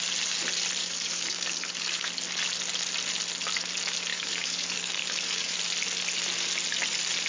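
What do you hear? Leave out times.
Battered soft-shell crabs deep-frying in hot oil: a steady, dense sizzle and crackle of bubbling oil.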